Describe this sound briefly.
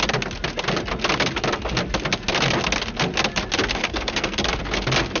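Heavy rain and hail pelting the car's roof and windshield, heard from inside the car: a loud, dense, unbroken clatter of impacts.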